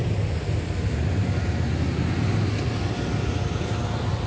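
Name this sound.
engine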